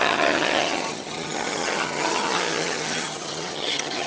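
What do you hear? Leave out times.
Racer 250 class autocross buggies racing past on a dirt track: small engines revving high, their pitch climbing and dropping with gear changes, growing loud several times as cars pass close and fading as they move away.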